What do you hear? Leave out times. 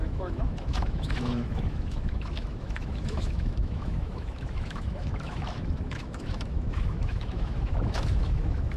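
Wind buffeting the microphone on a small outrigger boat at sea, with a rough low rumble and irregular knocks and splashes of choppy water against the hull.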